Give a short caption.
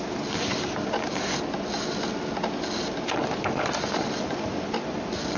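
Folded paper pamphlet being handled and turned.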